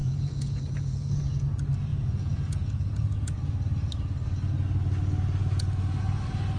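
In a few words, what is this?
mechanical hum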